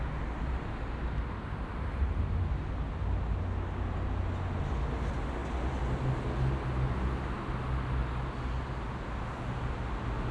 vancouver, expo blvd, tunnel at bc place
4 way traffic rushing through a tunnel at bc place in the early afternoon
soundmap international
social ambiences/ listen to the people - in & outdoor nearfield recordings